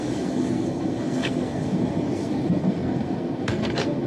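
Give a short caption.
Steady low rumble of a moving railway carriage heard from inside the British Pullman train.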